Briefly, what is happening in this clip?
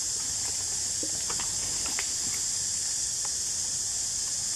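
Steady high-pitched insect chorus droning without a break, with a few sharp clicks and a couple of faint brief chirps.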